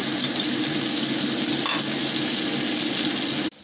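Diced meatloaf and potatoes frying in a nonstick wok, a steady sizzle that cuts off suddenly near the end.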